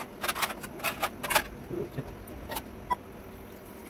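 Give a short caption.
Light clicks and taps as a thin metal wire and the small plastic parts of a DC water pump are handled.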